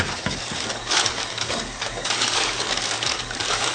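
Crushed Oreo cookies crunching and a paper sheet crinkling as the crumbs are pressed by hand and the sheet is gathered up, in uneven surges.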